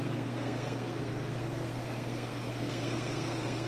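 A steady low machine hum with an even rushing noise over it, unchanging throughout, with no separate knocks or clicks.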